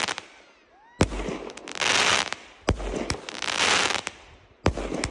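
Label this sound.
fireworks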